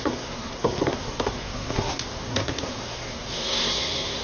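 Small irregular clicks and taps of fingers handling a brass tube pushed into a glue-lined wooden block, with a soft hiss about three and a half seconds in.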